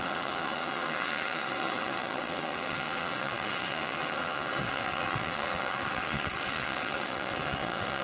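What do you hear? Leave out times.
Jet airliner engines at taxi idle on the ramp: a steady roar with a layered whine of several tones.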